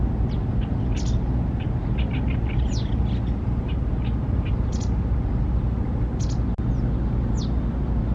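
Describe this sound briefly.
White wagtail giving its sharp 'chichi' calls: short, high, downward-slurred notes repeated at irregular intervals.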